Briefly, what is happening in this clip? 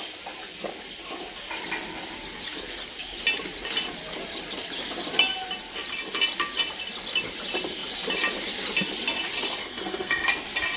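Dogs eating from stainless steel bowls: chewing and licking, with many small clinks and scrapes of muzzles and food against the metal bowls.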